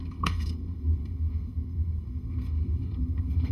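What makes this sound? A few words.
room tone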